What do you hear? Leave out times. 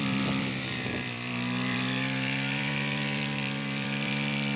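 Piaggio Zip 4T scooter's small four-stroke engine held at high, steady revs while the rear wheel spins on the grass in a stationary burnout.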